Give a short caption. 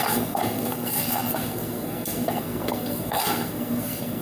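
Knife slicing a cucumber on a wooden cutting board: irregular crisp cuts and knocks of the blade against the board, with pauses between them, over a faint steady hum.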